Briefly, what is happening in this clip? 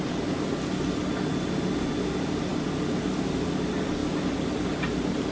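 Steady low machine hum, like a fan or motor running.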